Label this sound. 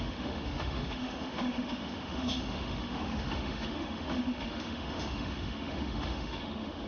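electric train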